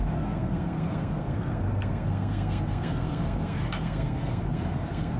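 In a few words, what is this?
skin rubbing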